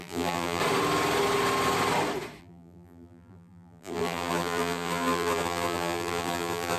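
Brother serger (overlocker) stitching a side seam at a steady speed, in two runs of about two to three seconds with a pause of about a second and a half between them.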